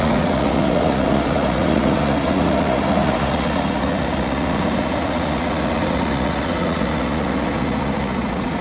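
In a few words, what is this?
forage harvester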